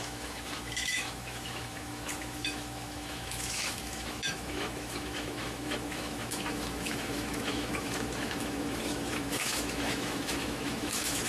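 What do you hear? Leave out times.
Eating sounds of KFC extra crispy fried chicken pulled apart and eaten by hand: scattered crunches, mouth smacks and crinkles of the paper wrappers.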